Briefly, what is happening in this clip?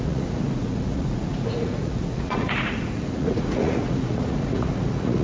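Snooker balls clicking on the table as shots are played.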